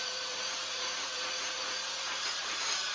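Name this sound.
hand mixer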